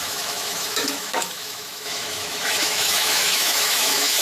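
Onions, spices and water sizzling in a hot karahi, with two sharp knocks of the spoon against the pan about a second in. From about three seconds in, stirring sets the curry base sizzling louder.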